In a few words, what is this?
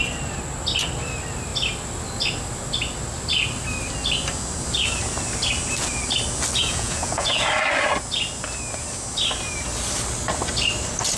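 chirping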